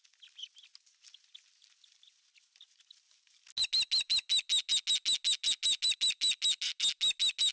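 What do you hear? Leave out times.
Raptor calls.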